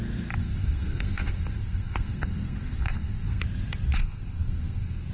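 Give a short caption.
Quad bike engine running under load, low and distant, as it climbs a muddy bank with its wheels spinning and throwing mud. A scatter of sharp clicks sounds irregularly over it.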